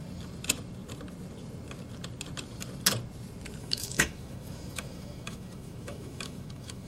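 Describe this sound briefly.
Scattered faint clicks and ticks of plastic wire nuts being untwisted and wires handled in a sheet-metal electrical junction box, with near silence between them.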